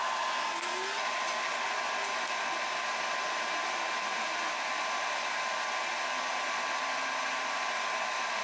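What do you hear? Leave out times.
TIG welding on steel angle iron, laying stitch welds.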